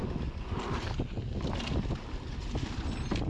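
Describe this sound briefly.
Wind buffeting the microphone of a mountain bike's rider-mounted camera on a fast descent, a steady low rumble, with the tyres rolling over packed dirt and dry leaves and the bike rattling in short clicks over the bumps.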